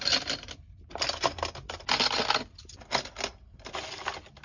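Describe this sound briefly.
Metal drinking straws clinking and rattling against one another as handfuls are pulled from plastic bins and bunched together: many quick metallic clinks in bursts with short pauses between.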